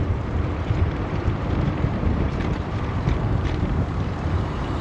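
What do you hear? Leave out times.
Steady low rumble of wind on the microphone and tyre noise from a bicycle being ridden along a trail.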